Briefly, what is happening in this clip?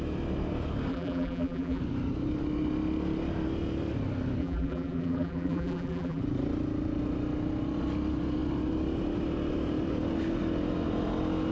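Honda CRF250F's single-cylinder four-stroke engine running while the bike is ridden, its engine speed dropping and climbing again several times with throttle and gear changes.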